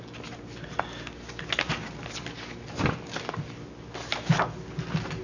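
Paper pages being handled and turned near a table microphone: scattered short rustles and light taps over a low room hum.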